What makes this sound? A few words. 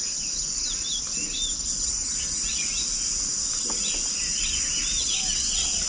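insects and birds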